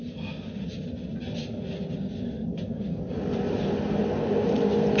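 Low rumble with steady droning tones, growing louder about halfway through, with a few sharp clicks near the end: a film's ominous sound-design drone.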